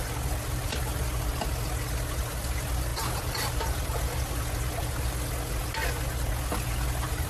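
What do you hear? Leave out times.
Metal spoon scooping thick batter and clinking against a stainless steel mixing bowl and a metal mini loaf pan: about a dozen and a half sharp, irregular clinks over a low steady hum.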